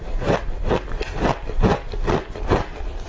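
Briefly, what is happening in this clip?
Close-miked biting and chewing of soft ice balls coated in green barley powder: a dense run of soft crunching and crackling as the ice is bitten and crushed in the mouth.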